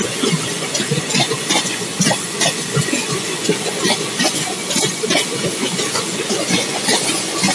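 Indian Railways passenger coaches running past at speed: a steady rattling clatter of wheels on the rails, with frequent irregular sharp clicks and knocks.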